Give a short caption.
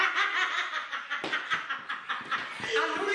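Several women laughing loudly together, with excited voices overlapping throughout.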